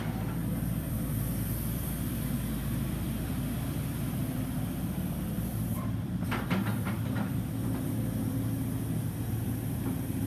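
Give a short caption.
A 2014 Hitachi ZX135US excavator's four-cylinder diesel engine running.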